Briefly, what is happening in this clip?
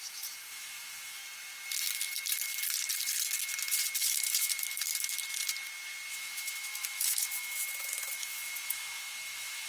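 Clear plastic wrap crinkling as hands handle it.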